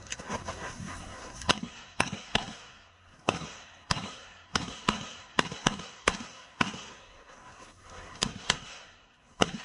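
Pistol shots fired in a competition string: about fifteen sharp reports, mostly in quick pairs a third of a second apart, with short pauses between groups as the shooter moves between positions. Each shot has a brief echo tail.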